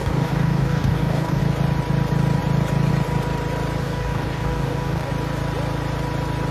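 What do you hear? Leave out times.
A small garden-tractor-type gasoline engine running steadily.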